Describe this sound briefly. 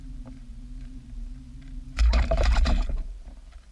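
Underwater recording with a steady low hum.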